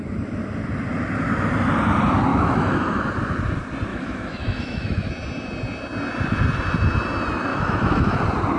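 Jet airliner on final approach, its engine noise swelling as it comes closer. A steady high-pitched whine sits on top from about four and a half seconds in and fades out near the end, over an uneven low rumble.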